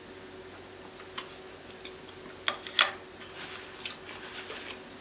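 Close-miked chewing: soft mouth clicks and smacks, with two sharper clicks close together a little under two and a half seconds in, over a faint steady hum.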